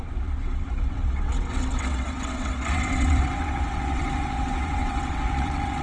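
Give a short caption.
Renault 120.14 tractor's diesel engine, heard close to its upright exhaust stack.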